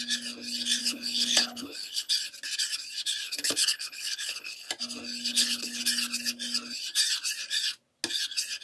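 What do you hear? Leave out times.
Metal spoon scraping steadily around the bottom and sides of a stainless steel saucepan as thick mung bean batter is stirred without stop over the heat, to keep it from lumping and burning.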